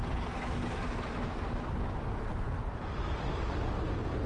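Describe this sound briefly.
City road traffic heard from a bicycle: motor vehicle engines running under a constant low rumble.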